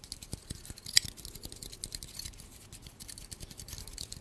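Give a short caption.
Close-miked ASMR handling sounds: fingers fiddling with and crinkling a small wrapped item against the microphone. There is dense crackling and clicking throughout.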